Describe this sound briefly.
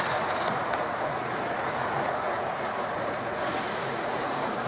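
Hornby 0-4-0 tank engine model running round the track hauling a long rake of coaches.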